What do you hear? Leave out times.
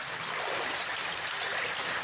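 Heavy rain falling, with water trickling and dripping into floodwater: a steady hiss full of small drip splashes.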